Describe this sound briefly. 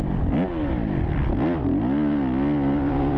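Motocross dirt bike engine ridden hard, revving up and falling back again and again as the throttle is worked through corners and straights and the gears are shifted.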